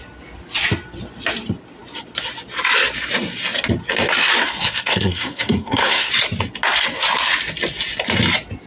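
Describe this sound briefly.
Kitchen handling sounds: scattered clatter, knocks and scraping as sliced banana is tipped from a bowl into a plastic blender cup.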